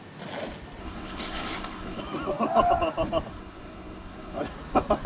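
Indistinct voices without clear words, over a steady low rumble on the microphone, with two short hissing noises about half a second and a second in.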